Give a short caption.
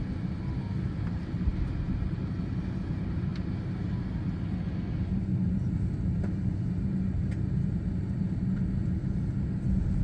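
Cabin noise inside a jet airliner taxiing on the ground: a steady low rumble from the engines at taxi power.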